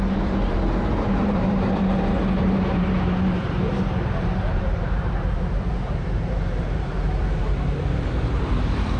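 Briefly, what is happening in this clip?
A motor vehicle engine running close by, its low hum shifting in pitch a few times, over general road-traffic noise.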